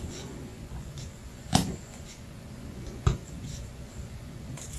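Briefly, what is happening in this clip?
Diamond painting drilling: faint clicks and taps of a drill pen picking up and pressing resin diamond drills onto the canvas, three sharper taps spread through a near-silent stretch.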